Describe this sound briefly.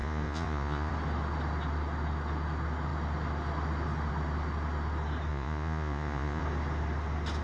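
Steady drone of airliner cabin noise in flight, engines and rushing air, heaviest in the low range and unchanging throughout.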